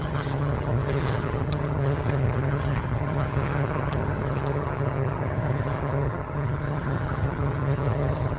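Steady low outdoor background rumble with a faint steady hum. No bang or whistle is heard.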